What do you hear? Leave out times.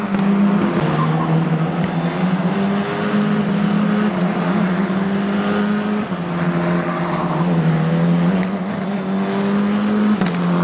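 Race car engines, Formula 4 single-seaters among them, running at speed on a circuit as cars pass one after another.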